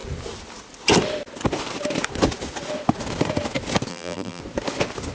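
Handling noises of a car floor mat being pulled out of the front footwell: scattered knocks and rustles, with one louder knock about a second in.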